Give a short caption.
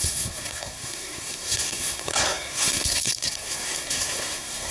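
Footsteps crunching and scraping on a gritty, debris-strewn concrete floor.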